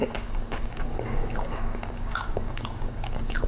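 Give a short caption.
Close-miked chewing and biting of soft injeolmi cream bread filled with soybean-powder cream and red bean paste, with many short wet mouth clicks scattered throughout. A low steady hum runs underneath.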